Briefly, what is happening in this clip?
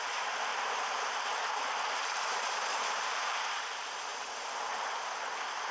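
Sea waves breaking and washing up a sandy beach.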